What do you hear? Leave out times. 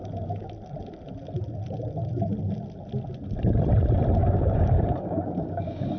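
Scuba diver breathing through a regulator underwater.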